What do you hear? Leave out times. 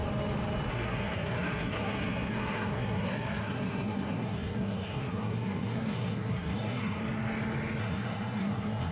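Class 232 "Ludmilla" diesel locomotive with a heavy train pulling away, its engine drone and a high turbocharger whine fading steadily.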